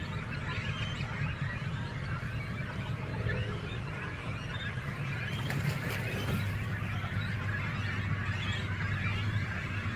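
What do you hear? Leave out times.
Many waterbirds at a mixed cormorant, darter, stork and heron breeding colony calling at once, a dense unbroken chatter, over a low steady rumble.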